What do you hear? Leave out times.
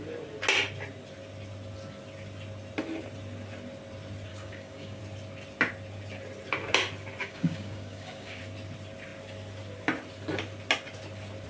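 Kitchen knife cutting a frozen chocolate sheet cake in a metal baking tray, the blade clicking and scraping against the tray.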